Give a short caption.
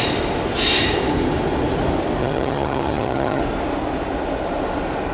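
Merseyrail Class 508 electric multiple unit pulling out of an underground platform: a whine rises in pitch as it gathers speed.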